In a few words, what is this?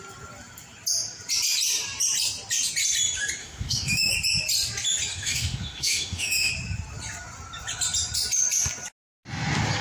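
birds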